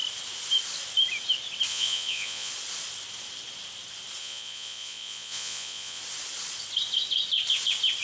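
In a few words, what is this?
bird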